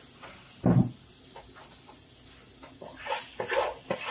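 A single knock about a second in, then a wooden spoon scraping and stirring cooking wine around a hot nonstick skillet in short, irregular strokes to deglaze it.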